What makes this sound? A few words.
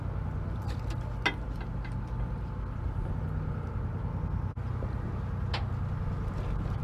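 boat engine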